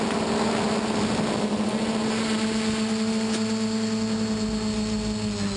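Quadcopter's brushless motors and propellers humming steadily in flight, with a slight drop in pitch near the end as the throttle eases.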